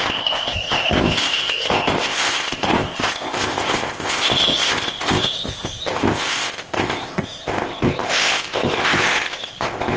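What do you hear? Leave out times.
Fireworks going off overhead: a dense run of bangs and crackles.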